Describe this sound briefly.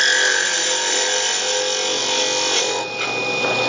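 Wood lathe running while a hand-held turning tool cuts a spinning closed-end pen blank: a steady rough shaving noise over a constant high whine.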